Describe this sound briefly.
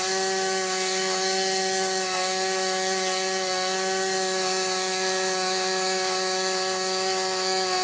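OS 46AX two-stroke glow engine on a model airplane running at a steady speed, held on a rich needle setting for break-in.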